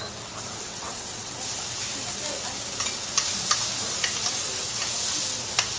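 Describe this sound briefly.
Food sizzling in a hot pan while a metal utensil stirs and scrapes against it.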